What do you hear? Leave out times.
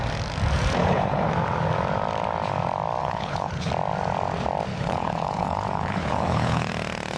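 Several motocross motorcycle engines buzzing and revving as bikes race around a sand track, rising and falling as they pass.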